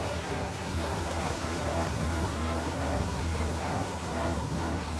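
Roller melangeur running, its two heavy rollers turning through liquid chocolate in the pan, with a steady low motor hum.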